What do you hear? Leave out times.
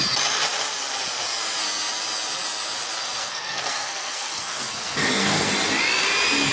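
Angle grinder with an abrasive disc grinding rust off a forged steel broadaxe head, a steady grinding noise with a whining tone that wavers in pitch.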